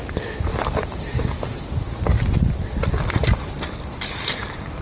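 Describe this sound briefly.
Footsteps on dry, stony dirt, heard as scattered small crunches and clicks.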